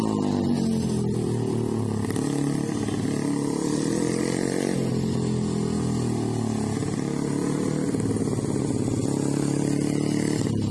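Small engine of a child's mini GP motorcycle running, its pitch rising and falling as the throttle is opened and closed. The pitch drops just after the start as the bike passes close by.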